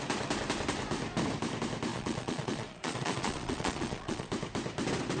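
Rapid automatic gunfire, about six shots half a second in quick bursts, with a brief pause about two and a half seconds in, then cutting off suddenly.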